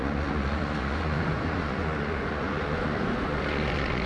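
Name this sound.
jet engine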